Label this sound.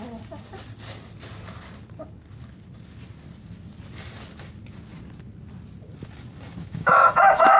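chicken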